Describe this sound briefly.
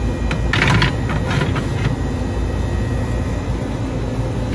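Wooden peel scraping and clattering on a hot baking stone.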